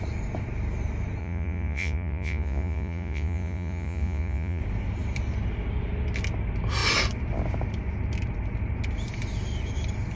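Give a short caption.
Steady low rumble inside a car cabin while a man takes a long draw on a vape cartridge.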